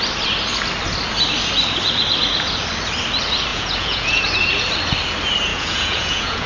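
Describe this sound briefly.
Songbirds chirping and singing.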